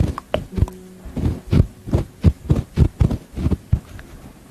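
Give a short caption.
A small handheld object rubbed and pressed against a microphone close up.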